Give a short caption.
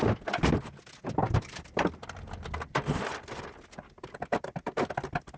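Hand-tool work on an old wooden drawer: a flat screwdriver prying and scraping at the wood, with many irregular sharp clicks, knocks and taps of metal on wood. The loudest are single knocks.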